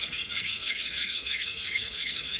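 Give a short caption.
A wet whetstone scrubbed back and forth against a coarse flattening stone to true its face.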